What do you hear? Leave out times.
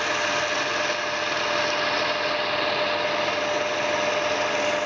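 A Fiat 640 tractor's diesel engine running steadily as it drives a tubewell pump, mixed with water gushing from the discharge pipe into the pool.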